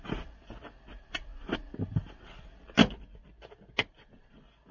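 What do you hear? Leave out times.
Hard plastic interior trim of a VW Golf Mk7 being handled and pried loose: scattered sharp clicks and knocks at irregular intervals over faint rustling.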